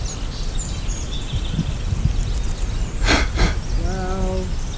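Outdoor ambience beside a shallow stream: a steady low rumble with faint bird chirps, two quick breaths a little past three seconds in, then a brief pitched note about a second later.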